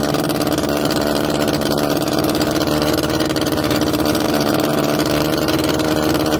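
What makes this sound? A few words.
outboard motor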